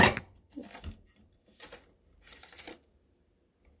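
Craft paper being handled and rustled in short, irregular bursts, the first one loudest, dying away about three seconds in.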